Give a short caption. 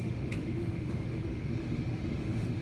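Steady low rumble of engine and airflow noise inside the cabin of a Boeing 777-300ER on descent, with a faint steady high whine above it.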